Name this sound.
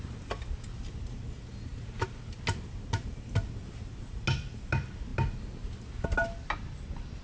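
knocking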